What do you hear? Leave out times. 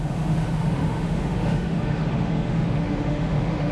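Railway train noise: a steady rumble as the sleeping car rolls into the station.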